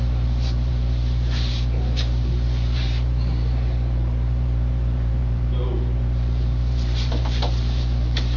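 Steady low electrical hum on the room recording, with faint rustling of movement. Near the end comes a sharp click and rattle of the door latch as the interview room door is opened.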